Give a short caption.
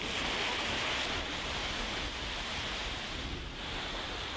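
Surf washing onto a beach, with wind rumbling on the microphone.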